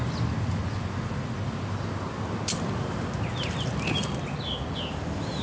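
Birds chirping in a quick run of short calls partway through, over a steady outdoor background hiss, with one sharp click about two and a half seconds in.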